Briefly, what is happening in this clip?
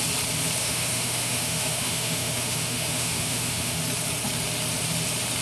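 Shrimp sizzling in a frying pan over a steady low hum.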